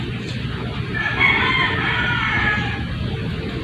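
A bird calling once: one long pitched call of about two seconds, starting about a second in, over steady low outdoor background noise.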